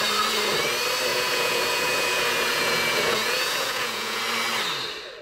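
Personal bullet-style blender running at full speed, its motor whining steadily as it grinds soaked rice, a cinnamon stick and a chocolate tablet in water. It switches on abruptly and winds down about five seconds in.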